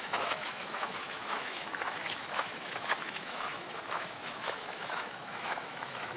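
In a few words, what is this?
footsteps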